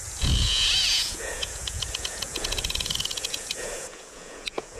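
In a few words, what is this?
fishing reel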